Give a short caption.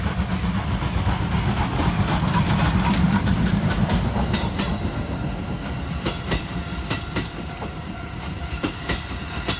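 JNR Class D51 steam locomotive (No. 200) working hard up a grade.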